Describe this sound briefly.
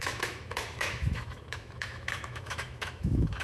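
Screw-on plastic cable gland cap of a blue splash-proof CEE industrial connector being twisted off by hand.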